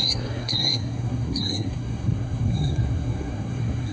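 A small bird chirping a few times, short high chirps that thin out after the first couple of seconds, faint over a low steady hum.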